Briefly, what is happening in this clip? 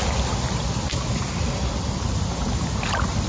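Footsteps of boots through wet mud and puddles, with a few sharp clicks over a steady low background noise.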